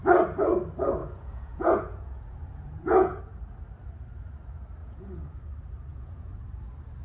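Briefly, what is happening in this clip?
Dog barking: a quick run of about five barks.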